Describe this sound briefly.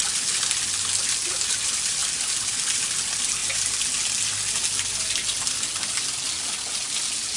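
Steady hiss and fine patter of falling rain.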